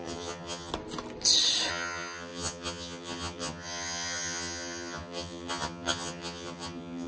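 A deck of tarot cards being shuffled and handled: quick light clicks and flicks of cards against each other, with a louder swish of the deck about one and a half seconds in.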